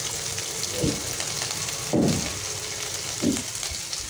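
Sliced onions frying in hot oil with tempered spices in a kadai: a steady, faint sizzle, with a few soft bumps about one, two and three and a half seconds in.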